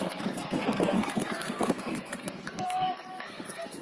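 Footballers shouting and calling to one another across the pitch during play, the words indistinct, with one longer held call about three seconds in.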